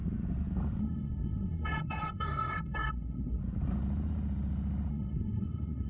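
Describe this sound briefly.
Harley-Davidson Electra Glide's V-twin engine running at road speed, its pitch falling and rising as the throttle changes.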